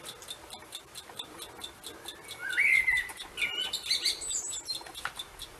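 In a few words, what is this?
bird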